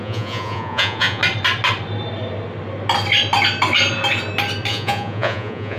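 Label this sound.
spoon and bowl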